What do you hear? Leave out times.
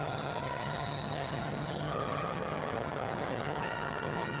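A basketball bouncing on a hardwood gym floor during play, with players' voices and calls echoing in a large hall.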